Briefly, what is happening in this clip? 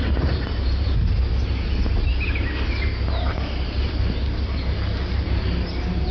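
Birds in the tree canopy: faint scattered calls.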